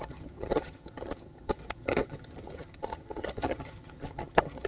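A knife slitting the packing tape on a cardboard shipping box, with irregular crackles, clicks and scrapes as the tape and cardboard are cut and pulled apart.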